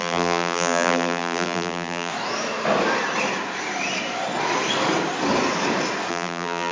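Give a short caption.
Electric radio-controlled monster trucks running on an indoor carpet track: motor whine rising and falling with the throttle over tyre noise, with occasional knocks from jumps and landings.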